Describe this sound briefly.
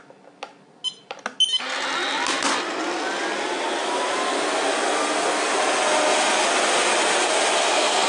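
Robot vacuum cleaner starting up: a few clicks and short tones.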